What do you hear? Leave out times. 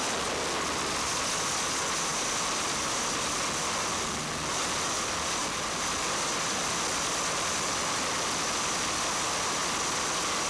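RC helicopter's motor and rotor heard through its onboard camera: a steady high whine over a constant rush of air noise, holding even throughout.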